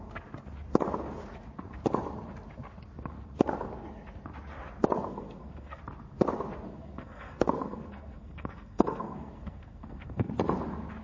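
Tennis rally on a clay court: the ball struck back and forth with racquets, a sharp hit about every second and a half, each echoing briefly around the empty stadium.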